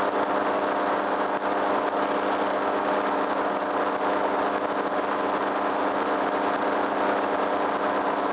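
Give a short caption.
Tandem paramotor trike's engine and propeller running steadily in cruising flight, holding one even pitch without revving up or down.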